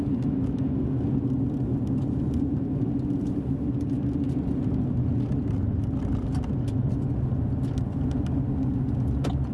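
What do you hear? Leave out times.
Road and engine rumble of a car driving, heard inside the cabin.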